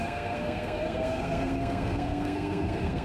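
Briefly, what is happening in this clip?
Keikyu 1500 series train's Mitsubishi IGBT-VVVF inverter and traction motors whining, the tones climbing in pitch in small steps as the train accelerates, over the rumble of wheels on rail, heard inside the passenger car.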